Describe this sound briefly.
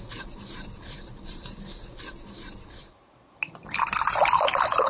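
Close-up handling sounds of a lipstick repair: sharp small clicks and taps of tools on the lipstick tube, stretches of light scraping and rustling, and water and liquid sounds.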